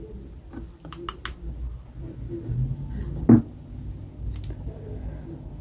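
Soft small clicks and taps from handling a nail tip and a chrome-powder applicator brush, with one sharp, louder tap about three and a half seconds in.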